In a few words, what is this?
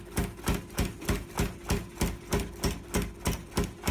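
knocking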